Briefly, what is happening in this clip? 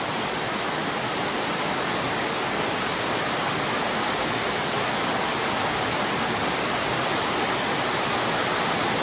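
Steady rain falling on a wet concrete yard.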